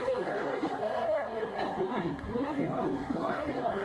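Several men's voices talking over one another in lively group chatter.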